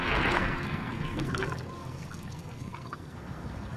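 Water splashing with a rush of bubbles, loudest in the first second, then fading to a softer trickling wash with scattered small ticks.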